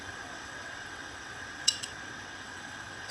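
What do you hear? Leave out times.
A metal tablespoon clinking lightly against a glass bowl as oil is spooned out into a frying pan.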